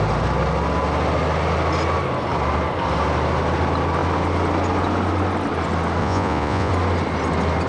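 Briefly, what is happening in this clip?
Crawler bulldozer's diesel engine running under load with a deep steady drone as it pushes broken rock.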